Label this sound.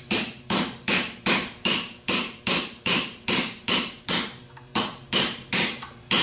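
hammer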